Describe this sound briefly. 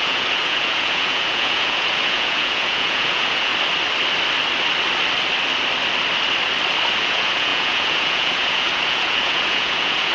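Steady rushing of river water, an even hiss with no splashes.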